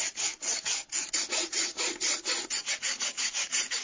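A hand screwdriver driving in the screws that mount a 3D printer's logic board. It makes a rapid, even rasping clicking, about six or seven strokes a second.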